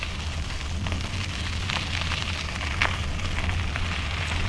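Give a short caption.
Dry leaf litter and twigs crackling and snapping in scattered small clicks, over a steady low rumble on the microphone.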